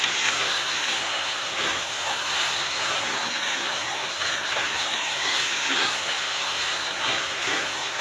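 Chicken pieces and spices sizzling steadily as they fry in a pan, stirred with a spatula.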